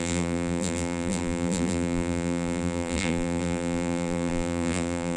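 Scattered light clicks and taps of hand tools against the motorcycle's frame and fittings, about half a dozen, the loudest a little before three and a half seconds in. A steady faint hum runs underneath.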